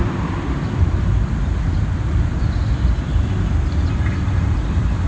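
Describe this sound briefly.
Steady low rumble of city traffic.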